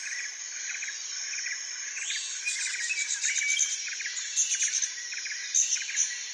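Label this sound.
birds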